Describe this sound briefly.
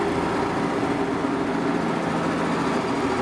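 Diesel truck engines labouring uphill under load, a loud steady drone.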